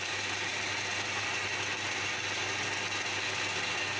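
Power saw running steadily while a block of wood is fed through it, a continuous mechanical whir with sawing noise over a low motor hum.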